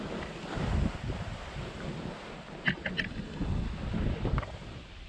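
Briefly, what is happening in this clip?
Wind buffeting an action camera's microphone in uneven gusts, over the steady hiss and scrape of skis sliding and turning on packed snow.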